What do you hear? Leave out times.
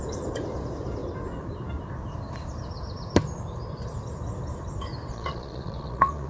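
Small birds chirping and singing over a steady low background noise.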